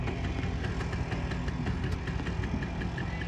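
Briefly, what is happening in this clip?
1962 MZ 250cc single-cylinder two-stroke motorcycle engine running steadily, with a fast, even firing beat.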